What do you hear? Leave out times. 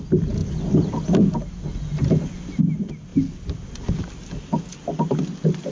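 Irregular knocks and bumps on a fiberglass bass boat as a caught fish is handled and stowed.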